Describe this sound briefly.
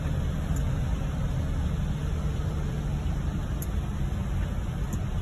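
Engine and road noise heard from inside a moving vehicle's cabin on a wet highway.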